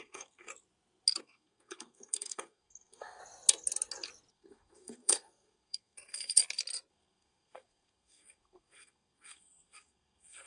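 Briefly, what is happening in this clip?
Metal clinks and taps of a ratchet and spark-plug socket being handled and fitted onto a lawn mower engine's spark plug.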